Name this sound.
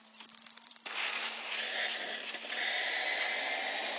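gas torch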